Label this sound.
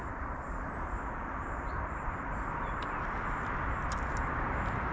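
ambient noise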